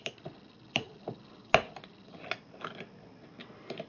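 Screw cap being twisted off a small glass energy-drink bottle, giving a string of sharp clicks and cracks as the tamper-evident seal ring breaks away, the loudest a little under two seconds in.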